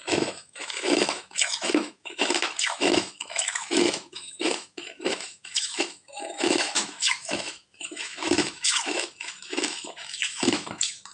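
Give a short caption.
Close-up biting and chewing of blue frozen 'ice cookie' treats.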